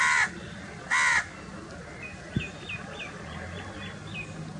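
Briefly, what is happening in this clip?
House crow cawing.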